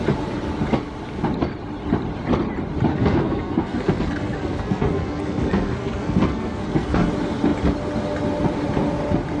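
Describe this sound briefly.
Merseyrail third-rail electric trains moving slowly over station points and rail joints.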